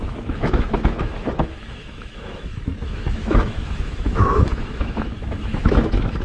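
Mountain bike riding down a rough dirt trail: wind rushing over the microphone, with sharp knocks and rattles from the bike over bumps a few times.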